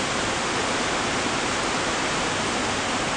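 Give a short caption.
Steady light rain: an even hiss of many small raindrops.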